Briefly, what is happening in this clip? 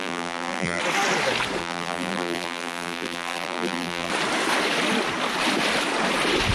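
Shallow muddy water sloshing and splashing as many people wade through it and plunge bamboo basket fish traps.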